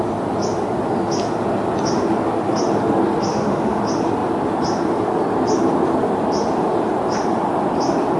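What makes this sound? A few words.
chirping animal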